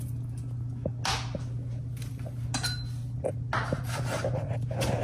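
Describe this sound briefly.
Chef's knife cutting a red onion on a wooden end-grain cutting board: a few scattered knocks of the blade on the board and some rustling.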